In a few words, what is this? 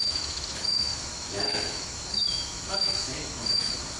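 cricket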